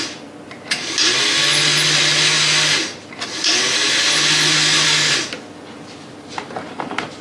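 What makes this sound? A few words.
model railway turntable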